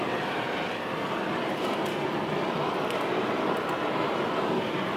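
Handheld propane torch burning with a steady rushing hiss as its flame is played over a skinned carcass to singe off stray hairs, with a few faint crackles.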